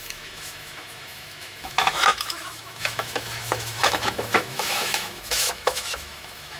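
Plywood panel being handled on a table saw's metal table: a run of light knocks, taps and scraping slides, the loudest knock about two seconds in. No saw motor is running.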